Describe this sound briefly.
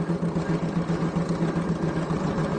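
Engine running with a fast, even mechanical knock.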